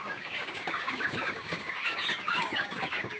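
A large flock of broiler chickens clucking and chattering all at once, many short calls overlapping.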